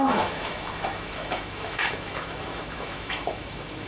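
A few small, light clicks and taps, scattered irregularly, about seven in all, the sharpest one about halfway through. A brief pitched voice sound comes at the very start.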